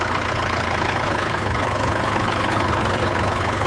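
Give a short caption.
A vehicle engine running steadily.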